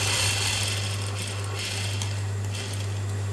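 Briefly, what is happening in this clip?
Juki industrial sewing machine running: its motor hums steadily.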